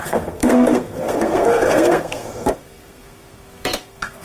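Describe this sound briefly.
A few sharp clicks.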